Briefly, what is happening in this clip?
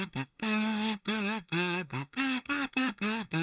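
A man's voice making a string of high Bruce Lee–style fighting cries.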